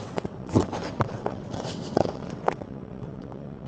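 Handling noise from a hand moving right at the recording phone: a scatter of light taps and knocks, about a dozen over the first three seconds, then fainter.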